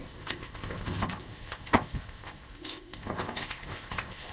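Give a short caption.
Footsteps, knocks and handling noise of someone going in through a house door.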